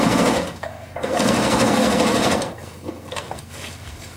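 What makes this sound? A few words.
sewing machine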